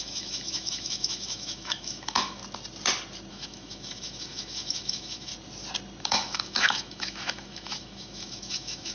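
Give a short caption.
Handheld twist spice grinder grinding seasoning into a bowl: a fast, fine crackle in two long runs, with a few sharp knocks between them.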